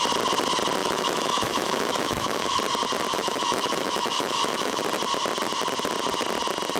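Fireworks going off in a dense, unbroken crackle, with a steady tone running through it.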